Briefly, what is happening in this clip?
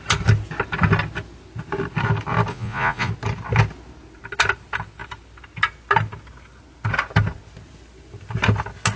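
Handling noise from a 1/24 die-cast metal model car: irregular clicks, taps and light rattles as its opening doors and body are worked by hand.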